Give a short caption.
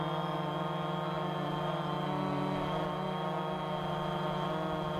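AirDog drone's electric motors and propellers whining steadily, heard close up from the camera it carries.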